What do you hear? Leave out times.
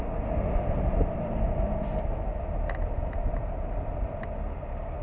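Flatbed tow truck driving at highway speed, heard from the motorcycle strapped on its bed: a steady rumble of engine, tyres and wind.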